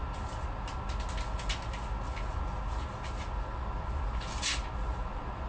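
Steady low hum with scattered light clicks, a short rustle about four and a half seconds in and a single thump just before the end.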